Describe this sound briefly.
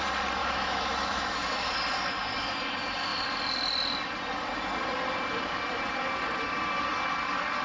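Ford 8240 tractor's diesel engine working hard under load as it pulls, a steady dense engine note.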